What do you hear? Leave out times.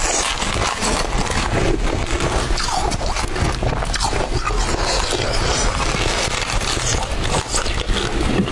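Freezer frost crunching and crackling as it is bitten, chewed and broken apart by hand, a dense continuous crackle.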